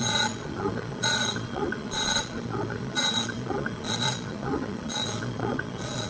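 Parker Majestic surface grinder grinding the face of a part on its magnetic chuck. A steady motor hum runs under a brief hiss that repeats about once a second as the table carries the part back and forth under the wheel.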